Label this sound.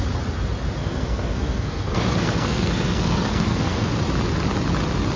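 rain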